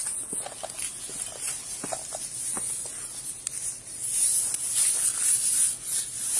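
Footsteps on pavement. About four seconds in, a loud hissing rustle starts: clothing brushing across the body-worn camera's microphone as an arm reaches for a car door handle.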